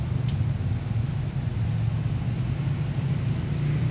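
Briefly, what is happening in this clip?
Wind buffeting the phone's microphone: a steady low rumble that swells and eases.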